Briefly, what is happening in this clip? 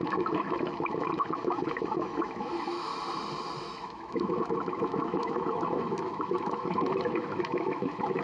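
Scuba diver breathing through a regulator underwater.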